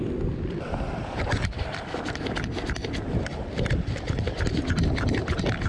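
Wind buffeting the microphone, with many irregular clicks and scrapes of footsteps in rock-fishing cleats as a person scrambles over sandstone rock.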